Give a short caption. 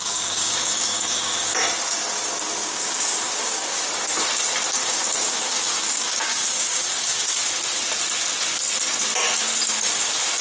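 Flour-dredged chicken pieces sizzling in hot oil in a stainless steel pan, the sizzle starting as the first piece goes in, with a few sharp clicks of tongs against the pan as more pieces are laid in.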